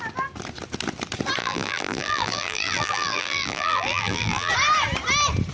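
Children hopping on one leg across bare dirt ground, their footfalls in quick irregular thumps, and from about one and a half seconds in, many high children's voices shouting and cheering over each other through the rest of the race.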